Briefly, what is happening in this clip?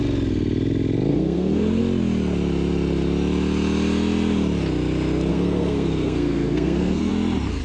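Large motorcycle's engine running and being revved up and down while the bike is stuck on a slope.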